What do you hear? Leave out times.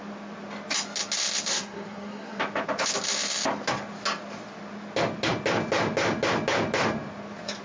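Hand hammer striking the new steel floor pan of a 1974 Plymouth Duster, knocking its edge down along the transmission tunnel seam.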